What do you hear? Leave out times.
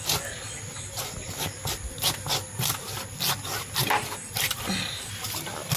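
Large lau foli river fish being cut on a boti, a fixed upright curved blade.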